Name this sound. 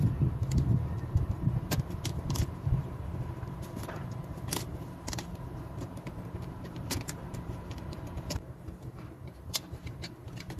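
hand tools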